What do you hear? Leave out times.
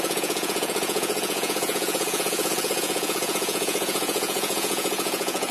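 Homemade sawmill table saw running steadily while ripping an old mahogany beam lengthwise, with the drive's drone and the blade's cutting noise unbroken throughout.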